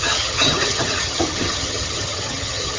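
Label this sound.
frying eggs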